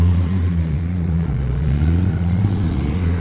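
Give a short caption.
Engine of a modified GAZ-69 4x4 off-road competition vehicle revving and labouring through mud, its pitch repeatedly rising and falling with throttle.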